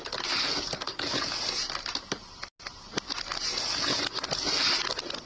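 Aluminium Pepsi cans crushed under a car tyre on a bed of upright nails: crackling and crunching metal with sharp hissing as the pressurised soda sprays out of the punctured cans. The same crush is heard twice, with a brief break about two and a half seconds in.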